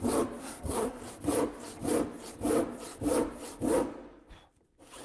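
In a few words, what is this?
hand saw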